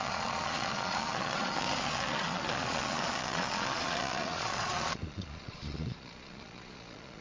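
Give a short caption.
Aircraft tow tractor's engine running under a loud, steady hiss of flight-line noise.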